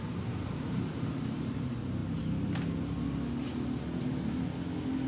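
A steady engine-like rumble with a wavering low hum, with a couple of faint clicks about halfway through.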